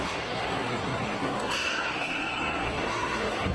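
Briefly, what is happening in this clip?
Truck assembly-line factory noise: a steady, dense din of conveyor and line machinery.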